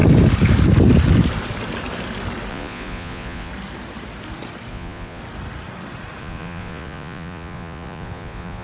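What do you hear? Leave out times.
Marble fountain splashing.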